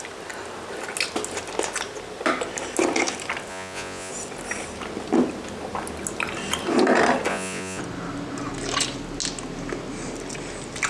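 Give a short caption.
Close-up chewing and biting of raw salmon: a steady run of wet mouth smacks and clicks.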